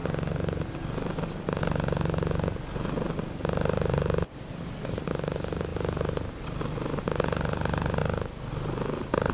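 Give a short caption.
Domestic cat purring steadily.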